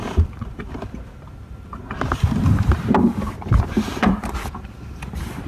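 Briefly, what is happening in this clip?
Handling noises inside a cramped cardboard box.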